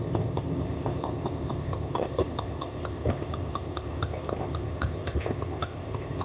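Someone drinking wine straight from a glass bottle: a run of small wet swallowing and mouth clicks, with one sharper click about three seconds in, over a low steady hum.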